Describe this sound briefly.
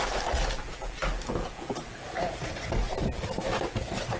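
Foil wrappers of trading-card packs crinkling and rustling as they are handled, with a few soft knocks of the cardboard box and packs on the table.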